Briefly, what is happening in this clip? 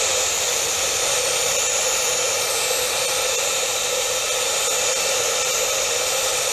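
Sandblaster running in a blast cabinet against the lantern's perforated metal top.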